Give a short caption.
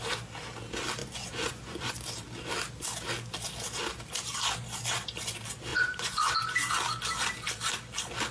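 Freezer frost being bitten and chewed: a steady run of irregular crunches and crackles, one after another.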